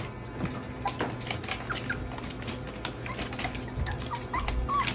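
Young puppies giving several short, high squeaks and whimpers, with faint ticking and pattering as they nose about a steel food pan.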